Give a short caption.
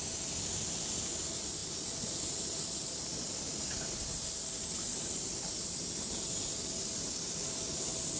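Amsterdam metro train pulling in and braking to a stop.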